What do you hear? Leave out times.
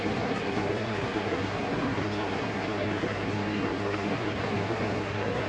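Steady mechanical hum with an even hiss, the room tone of a garage.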